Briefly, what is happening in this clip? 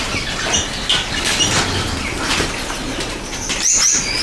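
Dogs moving about on a wooden floor around a fabric pen: scattered claw clicks and rustling.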